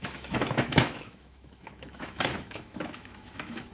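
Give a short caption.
Stiff brown kraft-paper grocery bags rustling and crackling as they are handled, opened and unpacked, in an irregular run of sharp crackles with a few louder knocks.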